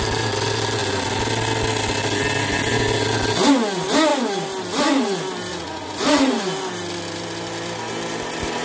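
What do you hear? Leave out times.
Modded RCMK two-stroke gas engine of an RC speed boat, run on the stand.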